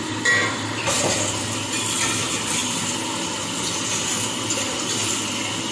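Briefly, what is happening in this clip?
Small-fish curry bubbling in oil in a steel kadai, a steady simmering hiss.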